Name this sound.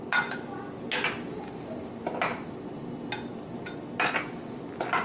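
spoon on glass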